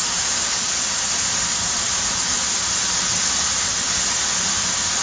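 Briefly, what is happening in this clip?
BR Standard Class 5 4-6-0 steam locomotive standing still and letting off steam with a steady, high, unbroken hiss.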